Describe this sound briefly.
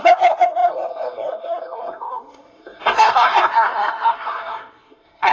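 High-pitched laughing in three long bursts with short breaks between them.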